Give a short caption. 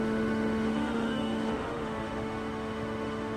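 Diesel engine of a Tatra crane truck running steadily, driving the hydraulics of its Fassi knuckle-boom crane as the boom is worked, a continuous pitched hum.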